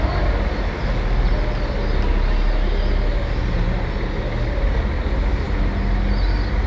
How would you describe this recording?
The regional bus terminal on a spring Saturday morning. Binaural mics / Tascam DR40